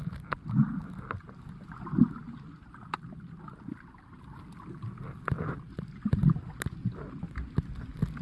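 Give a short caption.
Water movement heard through a camera held underwater.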